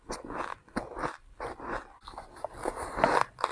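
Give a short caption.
Crunching of fluffy white shaved ice bitten and chewed, many quick crunches in a row.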